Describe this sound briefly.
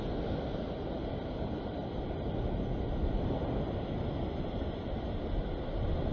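Surf breaking and washing against sea rocks, a steady rushing noise, with wind buffeting the microphone.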